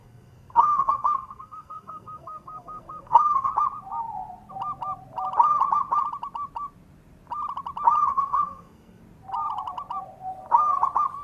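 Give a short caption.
Zebra dove singing: phrases of rapid, trilled cooing notes.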